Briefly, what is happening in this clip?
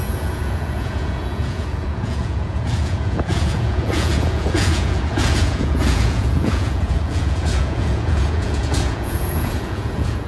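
Freight cars of a long CN freight train rolling past close by: a steady low rumble of steel wheels on rail, with irregular clacks as the wheels cross rail joints and faint high wheel squeals now and then.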